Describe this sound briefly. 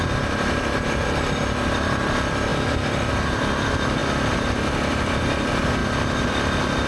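Yamaha Grizzly ATV engine running steadily at a constant cruising speed, with no change in pitch, under a steady rush of riding wind.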